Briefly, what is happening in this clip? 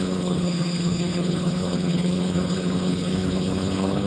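Quadcopter's electric motors and propellers running, heard from the GoPro mounted on the airframe: a loud, steady buzzing hum whose pitch rises and falls a little with the throttle.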